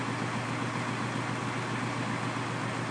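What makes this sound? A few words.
truck engine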